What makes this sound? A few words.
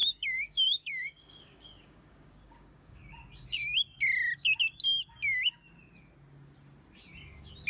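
thrush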